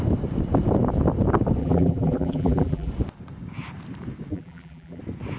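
Loud, gusty wind buffeting the microphone. It cuts off abruptly about three seconds in, leaving a much quieter outdoor background.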